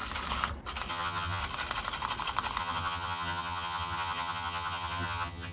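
Small electric motor and plastic gearbox of a solar-powered toy robot whirring, powered by its solar panel and spinning the wheels freely while the robot is held off the ground: a steady, fast buzzing that drops out briefly just under a second in and stops near the end.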